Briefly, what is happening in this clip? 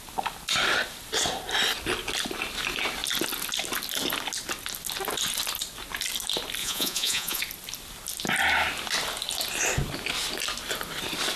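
A person chewing and smacking their lips while eating soft stuffed vegetables (Iraqi dolma), with wet mouth clicks throughout and a few sharper, louder smacks.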